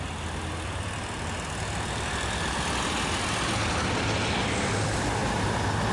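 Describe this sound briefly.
Road traffic noise on a city street.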